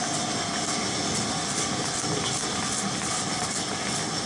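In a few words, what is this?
plastic wrapper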